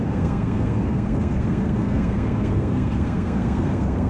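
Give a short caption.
Steady interior running noise of a JR 211 series electric multiple unit: the rumble of wheels on rail mixed with the sound of its traction motors.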